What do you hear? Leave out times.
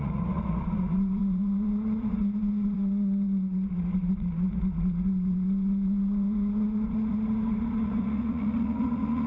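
Motorcycle engine running steadily at cruising speed, heard from on board.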